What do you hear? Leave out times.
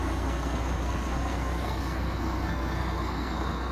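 Caterpillar C12 inline-six diesel in a tractor-trailer hauling about 50 tons, roaring as the rig pulls away under load.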